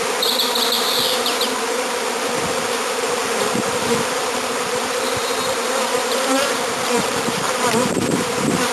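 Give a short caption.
Many honeybees buzzing in a steady hum around a freshly stocked hive.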